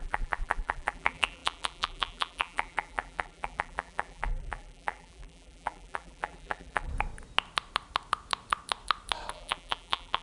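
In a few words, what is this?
mouth clicks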